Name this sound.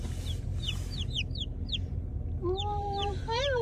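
chick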